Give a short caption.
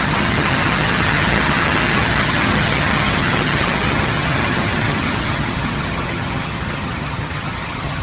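Ocean surf breaking and washing over rocks below a cliff, a steady rush with a low rumble underneath.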